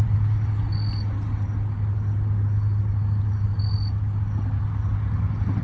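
A short high chirp, typical of an insect, sounds twice about three seconds apart over a steady low hum.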